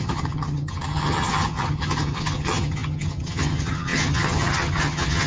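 Plastic wrapping around LEGO instruction booklets crinkling as it is cut with scissors and torn open by hand, with irregular crackles throughout.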